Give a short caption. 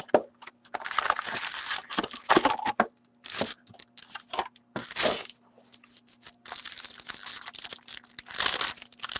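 Hands opening a wrapped box of 2013-14 Artifacts hockey cards and tearing open its foil packs: irregular bursts of crinkling and ripping foil and plastic, with sharp clicks of cardboard.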